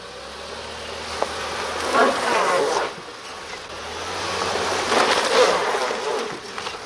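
Honda Pilot SUV's engine revving in two buzzing surges, the first about two seconds in and the second near the middle, as it works at low speed over a muddy, snowy track where its wheels struggle for grip.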